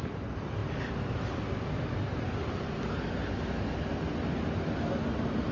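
Steady vehicle hum inside the cabin of a Volvo 9600 sleeper coach, even and unbroken.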